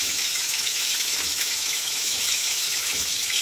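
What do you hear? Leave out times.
Whole fish frying in hot oil in a pan, sizzling steadily with scattered pops and crackles as hot oil is spooned over the top of the fish.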